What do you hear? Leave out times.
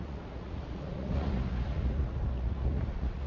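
Waves breaking and washing over black basalt shore rocks, with wind buffeting the microphone; a steady, even rush of surf.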